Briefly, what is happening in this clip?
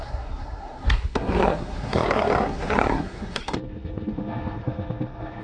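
Skateboard wheels rolling over pavement and wooden decking, with repeated sharp clacks and slaps of the board hitting the ground as tricks are popped and landed.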